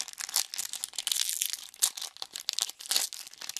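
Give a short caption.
Foil wrapper of an EX Delta Species Pokémon booster pack being torn open and crinkled.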